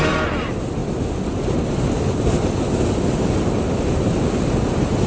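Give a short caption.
Wind rushing over the microphone of a camera mounted on a moving motorcycle.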